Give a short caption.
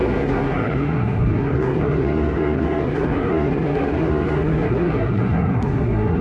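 Suzuki Raider R150 motorcycle engine under way.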